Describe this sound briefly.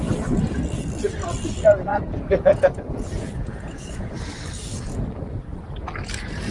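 Wind noise on the microphone and choppy sea around a small inflatable boat, with scattered indistinct voices.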